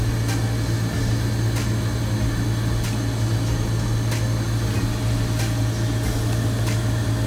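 A steady low hum, with a few faint scattered ticks.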